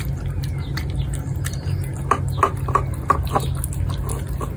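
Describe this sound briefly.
Cats eating shredded chicken: small wet chewing and smacking clicks.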